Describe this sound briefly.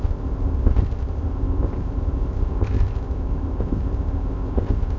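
Steady engine and road rumble inside the cabin of a moving van.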